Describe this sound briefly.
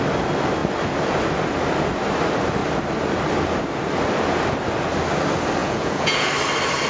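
358-cubic-inch small-block Chevrolet V8 race engine running on an engine dyno with its original race carburetor.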